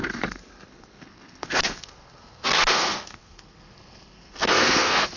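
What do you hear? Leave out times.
Dry leaf litter crackling and rustling as an animal noses and digs through it right at the camera. Small crackles come first.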